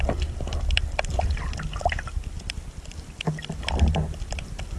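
Shallow seawater sloshing and lapping, with a low rumble on the microphone and scattered small clicks and splashes.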